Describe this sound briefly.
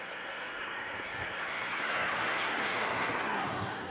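A road vehicle passing.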